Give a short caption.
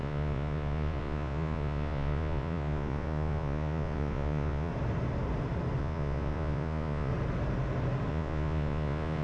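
Steady rush of air around a glider in flight, with a low steady hum underneath.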